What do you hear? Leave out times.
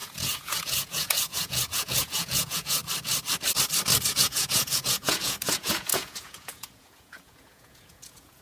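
Hand saw cutting through the trunk of a green sapling in fast, even back-and-forth strokes.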